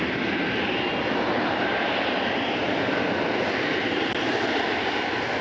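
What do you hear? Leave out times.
F-35B fighter flying slowly in STOVL mode on its jet engine and lift fan.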